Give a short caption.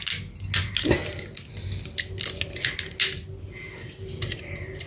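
Irregular sharp plastic clicks and snaps as small parts of a Nokia 1209 phone's housing are handled during its disassembly.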